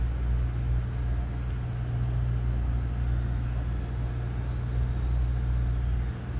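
Steady low rumble with an even hiss of outdoor ambience, and one brief high squeak about one and a half seconds in.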